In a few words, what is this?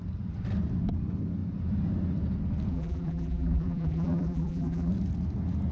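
UTV engine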